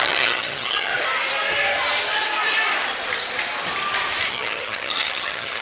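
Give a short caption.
A basketball being dribbled on a hardwood gym floor, with a crowd chattering and calling out in the echoing gymnasium.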